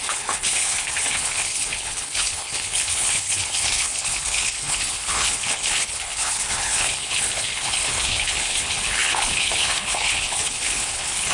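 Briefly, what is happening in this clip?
Garden hose jet.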